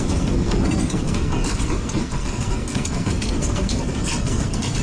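A train of Union Pacific diesel locomotives passing at close range, with a steady low engine rumble and wheels clicking and clattering over the rails.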